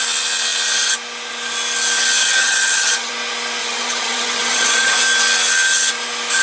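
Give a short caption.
A turning gouge cutting a spinning cherry-wood blank on a wood lathe, a hissing scrape of shavings coming off.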